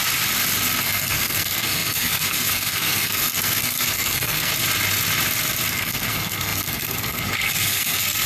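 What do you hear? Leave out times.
Dal chilla batter sizzling on a hot oiled tawa as it is poured on and spread round with a steel ladle.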